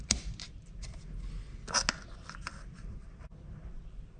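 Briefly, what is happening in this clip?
Plastic funnel and oil bottle being handled while bar oil is poured into a chainsaw's oil tank: a few light clicks and knocks.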